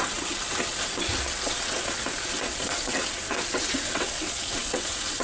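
Chicken pieces frying in oil in a non-stick pan with a faint sizzle, while a wooden spoon stirs in ground spices with scattered light taps and scrapes. A couple of sharper knocks of the spoon come at the very start.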